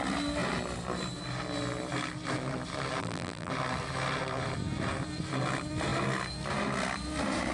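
Electric 700-size RC helicopter (Compass 7HV) flying aerobatics overhead: the main rotor chops and whooshes in quick pulses, and the motor and drivetrain whine rises and falls in pitch as the load changes.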